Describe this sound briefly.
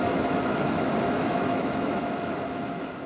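ÖBB EuroNight sleeper train running alongside a station platform.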